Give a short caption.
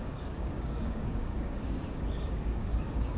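Steady low rumble of distant city traffic.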